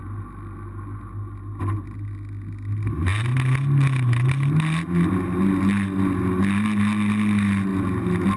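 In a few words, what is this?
car engine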